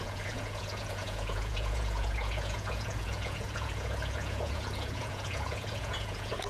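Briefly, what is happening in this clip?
Two cats eating wet cat food from a plate, with soft wet chewing, smacking and lapping throughout over a steady low hum.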